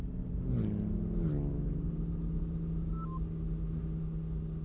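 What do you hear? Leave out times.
The Aprilia Tuono V4 1100 Factory's V4 engine running at steady road revs, its pitch holding nearly constant for long stretches.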